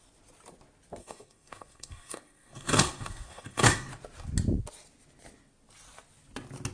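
A paper hole punch clacking through card stock to cut a decorative edge: two sharp clacks about three and four seconds in and a duller thump just after, among faint paper rustling.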